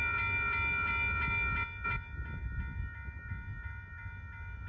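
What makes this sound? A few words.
crossing bell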